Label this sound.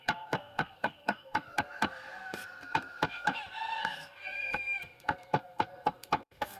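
cleaver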